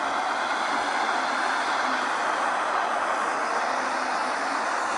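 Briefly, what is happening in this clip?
Handheld gas torch burning with a steady hiss as its flame heats body lead on a car door bottom, keeping the lead soft for paddling.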